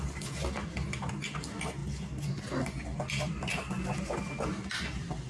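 Light plastic clicks and knocks from handling a DJI Osmo Action action camera and plugging a USB charging cable into it. The clicks are scattered and irregular, with a couple of sharper ones close together near the end.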